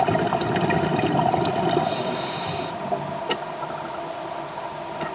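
Underwater scuba breathing through a regulator: a burst of low bubbling as the diver exhales, followed by a short high hiss of inhalation. Under it runs a steady faint hum, and a couple of light clicks come later.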